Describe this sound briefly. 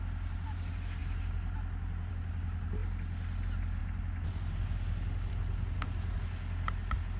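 A tractor engine running steadily in the background: a low, even drone that holds without change.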